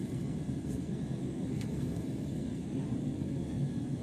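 Steady low rumble of airliner cabin noise on approach: jet engine and airflow noise heard from inside the passenger cabin, with a couple of faint ticks.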